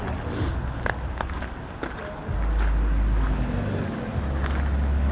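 Wind buffeting the microphone in low rumbling gusts that start and stop abruptly, over outdoor street background, with a few light footsteps in the first half.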